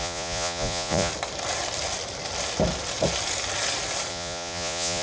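Eggs sizzling in oil in a nonstick pan while a silicone spatula stirs and breaks them up, with a few short scrapes and taps of the spatula against the pan.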